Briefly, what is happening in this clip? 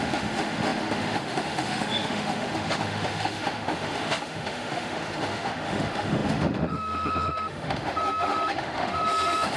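Caterpillar D8T crawler dozer's diesel engine running steadily with track clatter.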